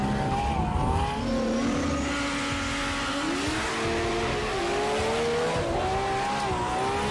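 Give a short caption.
Two turbocharged Nissan GT-Rs, an R35 and an R32, racing from a standing start: their engines climb in pitch through the gears, dropping back at each shift.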